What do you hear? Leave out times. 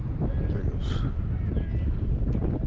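Wind buffeting the camera microphone.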